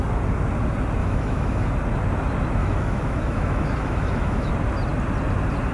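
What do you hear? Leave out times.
Steady low drone of a 160-metre motor yacht's engines carried across the river.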